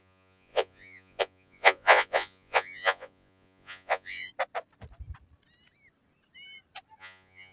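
Nestlings begging at the nest: many short, sharp chirps and clicks, with a few brief squeaky calls that curve upward, while an adult bird feeds them.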